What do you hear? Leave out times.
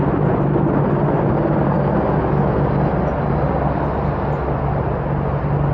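A steady low mechanical hum from an unseen motor under an even outdoor background noise, unchanging throughout.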